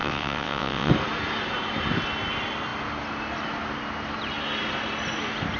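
Steady background roar of city traffic, with a single faint knock about half a second in.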